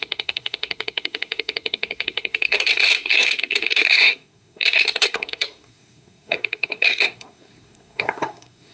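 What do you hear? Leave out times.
Small 8-ohm speaker driven by a CD40106 Schmitt-trigger oscillator through an LM386 amplifier, giving a rapid train of evenly spaced clicks. The sound cuts in and out in bursts and stops abruptly as hand-held wires make and lose contact on the pins, with no connectors fitted.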